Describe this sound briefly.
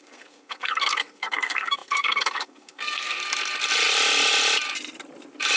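Sewing machine top-stitching through heavy waxed canvas in short, quiet runs.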